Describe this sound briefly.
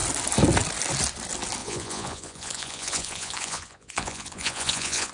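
Clear plastic bag crinkling and rustling as a computer keyboard is worked out of it by hand, in long dense stretches with brief pauses.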